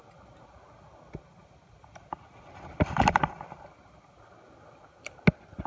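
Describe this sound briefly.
Ultralight spinning rod and reel in use.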